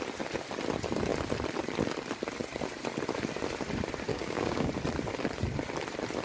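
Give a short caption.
Heavy rain falling steadily, a dense, even patter of countless drops striking surfaces.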